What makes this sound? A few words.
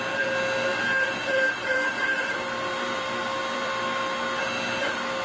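shop press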